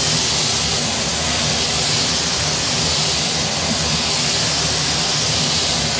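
Mushrooms sizzling in a frying pan: a steady, even hiss.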